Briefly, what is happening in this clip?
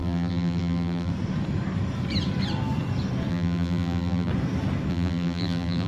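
Outdoor roadside ambience: a steady low rumble.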